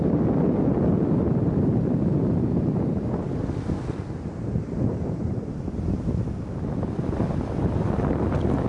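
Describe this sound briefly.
Wind buffeting the microphone on an open shore, a loud, steady rumble, with small waves washing onto the beach beneath it.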